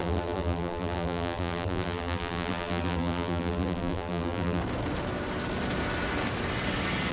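Small motorboat running underway across choppy water: a steady engine drone mixed with wind rushing over the microphone and the hull's water noise.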